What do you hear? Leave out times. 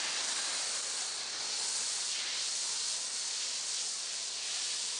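Pressure washer spraying.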